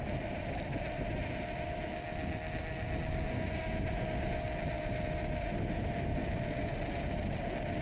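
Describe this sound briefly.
Wind buffeting the camera's microphone during a fast bicycle descent on asphalt, with a heavy uneven rumble and a faint steady whine that drifts slightly higher in pitch.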